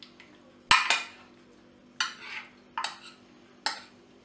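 A metal utensil stirring chopped octopus in a glass baking dish: a series of sharp clinks and short scrapes against the glass, about five in four seconds.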